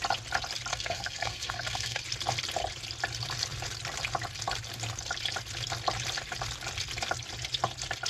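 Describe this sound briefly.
Water running and splashing inside a washing machine drum, heard from inside the drum. A steady low hum runs under it.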